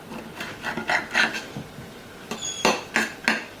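Knife blade moving through a heap of spiralized courgette noodles on a ceramic plate: soft scrapes, then three sharp ringing clinks of the blade against the plate near the end.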